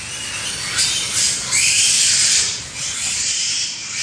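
Piglets squealing: several short, high-pitched squeals, one rising in pitch about one and a half seconds in, over a steady low background hum.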